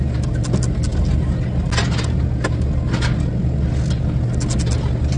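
Steady low machinery hum, with a few faint clicks and light handling sounds as wires are worked into the terminals of a panel-mount LED pilot light.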